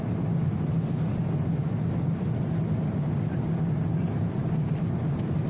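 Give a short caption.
Steady, loud cabin noise of a jet airliner in flight, an even rushing roar of engines and airflow with its weight low down.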